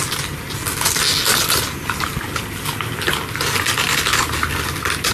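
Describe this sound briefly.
Pembroke Welsh corgis biting, tearing and crunching raw cabbage leaves off a whole head, in irregular crisp bursts with quieter pauses between.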